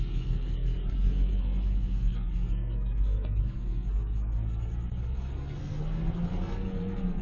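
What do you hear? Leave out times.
2021 Ford Bronco driving on a dirt trail, heard from inside the cabin: steady engine and tyre rumble.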